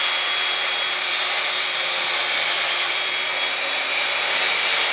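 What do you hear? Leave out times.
Corded circular saw ripping lengthwise along a wooden post to cut off its corner, running steadily under load with a constant high motor whine.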